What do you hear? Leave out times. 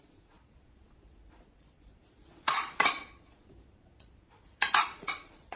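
A metal spoon clinks and scrapes against a ceramic plate and a pot while diced vegetables are spooned out.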